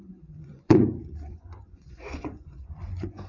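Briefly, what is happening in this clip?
Plastic plates clattering on a tabletop as cake is eaten straight from them without hands.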